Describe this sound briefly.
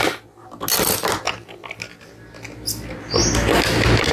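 Hands fitting a phone into the plastic device slot of a Cricut Maker cutting machine.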